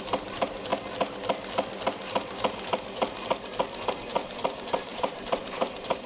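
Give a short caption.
Candle-powered Meccano Stirling engine running.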